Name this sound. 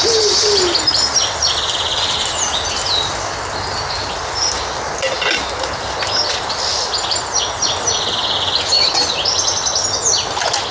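pigeon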